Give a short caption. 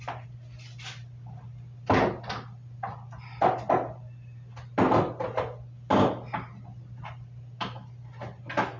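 Irregular knocks and clatters of things being handled and moved about inside a wooden wardrobe, with its doors and shelves knocking, over a steady low hum.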